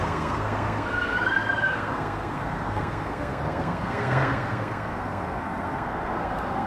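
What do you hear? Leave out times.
A car drives past close by.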